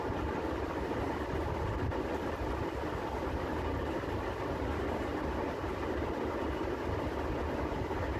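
Steady mechanical background hum with a faint steady whine in it, and one small tap about two seconds in.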